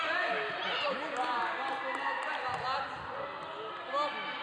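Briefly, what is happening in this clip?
Children and adults calling out and chattering, echoing in a large sports hall, with a few thuds of running feet and a rugby ball on the wooden floor.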